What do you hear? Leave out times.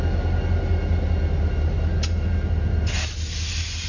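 Norfolk Southern diesel-electric locomotives passing close by, their engines running with a deep steady rumble.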